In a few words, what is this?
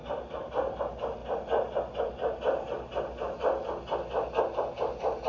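model train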